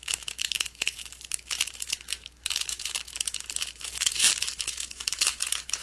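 A trading-card value pack's wrapper being crinkled and torn open by hand: dense crackling throughout, with a short pause about two and a half seconds in.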